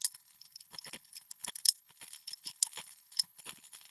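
Irregular small clicks and scrapes of a snap-off craft knife blade prying at an LED lamp's metal screw cap and its plastic insulator, a few of them sharper than the rest.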